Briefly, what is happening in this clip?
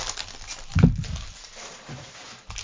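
Trading-card pack wrappers being torn open and crinkled by hand, a steady crackling rustle. About five dull thumps are spread through it.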